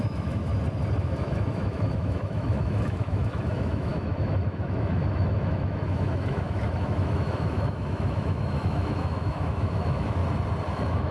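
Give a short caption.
Kirovets K-700A tractor's diesel engine running steadily as the tractor drives slowly across the ground, a deep rumble with a thin high whine that drifts slowly lower in pitch.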